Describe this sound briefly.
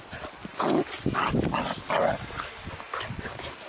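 Two puppies play-fighting, giving short yaps and growls in scattered bursts.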